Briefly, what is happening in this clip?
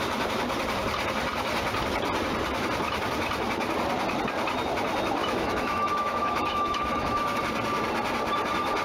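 Narrow-gauge steam locomotive running along the track, heard from just behind its cab: a steady, loud mix of engine working and wheels on rails.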